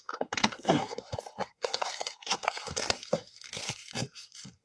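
A trading-card blaster box being torn open and its packs handled: irregular tearing, crinkling and crackling of cardboard and wrapper.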